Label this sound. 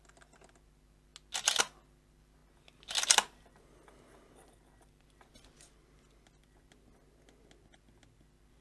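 camera shutter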